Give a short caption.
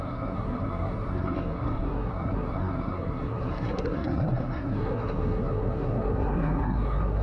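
A 1987 Dodge Raider's carbureted 2.6-litre four-cylinder engine running as the truck drives, heard from inside the cab with scattered knocks and rattles.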